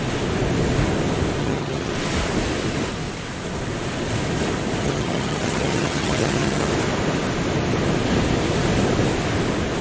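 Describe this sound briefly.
Ocean surf.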